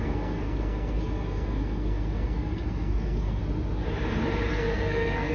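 Steady rumble of a moving electric passenger train heard from inside the carriage: wheels on the rails and the running gear. From about three and a half seconds in, a steady high whine and a hiss join the rumble.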